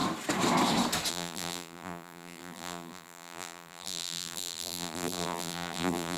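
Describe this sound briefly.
Icelandic Sheepdog puppies whimpering and yipping as they play, with the irregular clatter of plastic ball-pit balls in a plastic wading pool and rustling of puppy pads, coming and going in busy stretches.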